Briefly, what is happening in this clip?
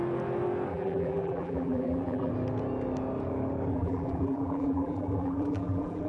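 Two supercharged 2004 Ford Mustangs doing burnouts.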